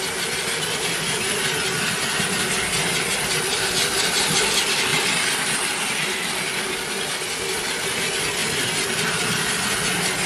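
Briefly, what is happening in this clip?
Several battery-powered Plarail toy trains running on plastic track: a continuous whir of small gear motors with wheels rattling on the rails, growing louder and softer as trains pass near and move away.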